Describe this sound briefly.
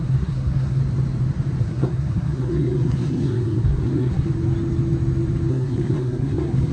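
Cabin noise inside a taxiing Boeing 787-9 airliner: a steady engine and air-system hum over a low rumble.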